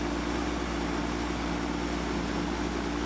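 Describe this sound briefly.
A 1989 John Deere 8960 tractor's Cummins six-cylinder turbo diesel engine running at a steady speed, with an even, unchanging hum and low rumble throughout.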